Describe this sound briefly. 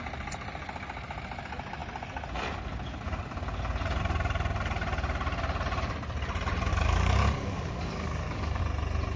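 Diesel tractor engine working under heavy load, as when pulling a trolley stuck in mud.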